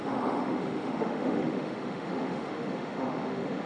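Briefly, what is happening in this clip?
Steady mechanical rumble of the hoist lifting the telescope mirror in its cell.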